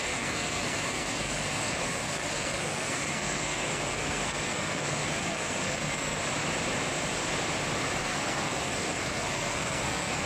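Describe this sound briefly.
Steady machine din of a PET bottled-water filling line in operation: bottle conveyors and filling machinery running together as an even, hissing noise with no distinct knocks or rhythm.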